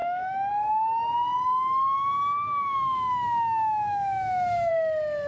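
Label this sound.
siren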